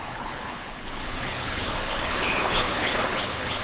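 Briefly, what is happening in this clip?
Wind gusting in swells over a low steady rumble.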